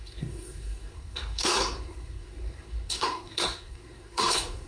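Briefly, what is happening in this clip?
Separate sharp metal clicks and taps of a hand tool working the bolts of a Triumph Bonneville's engine side cover, about seven in all.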